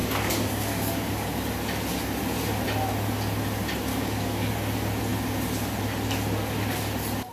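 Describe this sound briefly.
Restaurant kitchen background: a steady low machine hum with faint scattered clicks and clatter.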